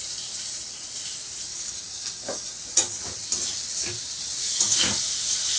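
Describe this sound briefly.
Chopped tomatoes sizzling in hot oil and fried masala in a metal kadai.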